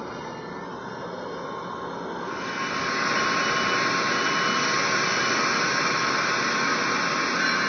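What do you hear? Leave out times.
Train sounds.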